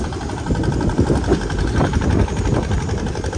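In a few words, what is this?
engine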